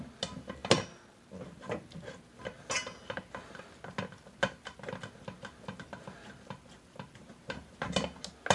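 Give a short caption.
Wooden spoon pressing and scraping roasted chicken bones in a colander set in a stainless steel bowl.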